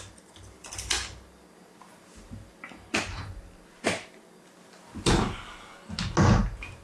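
Scattered clicks and knocks from an Accuracy International AX rifle being handled, lifted and turned around, with two heavier thumps near the end as it is set back down on its bipod and stock on a wooden table.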